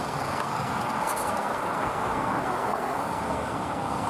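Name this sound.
bus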